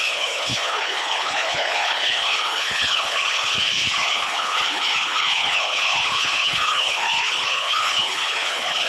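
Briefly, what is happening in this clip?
Modified off-road 4x4 truck's engine revving hard, its pitch rising and falling, as the truck forces its way through grass and mud with its wheels spinning.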